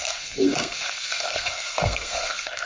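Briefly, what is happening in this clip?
Wire balloon whisk stirring egg whites and granulated sugar in a glass bowl, to dissolve the sugar.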